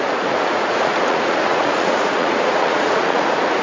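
Fast, shallow river running over a stony riffle: a steady, even rush of water.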